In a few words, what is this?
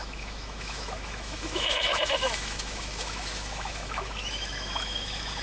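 goat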